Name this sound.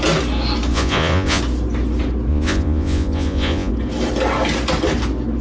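handling noise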